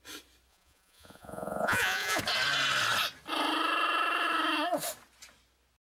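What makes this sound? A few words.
dog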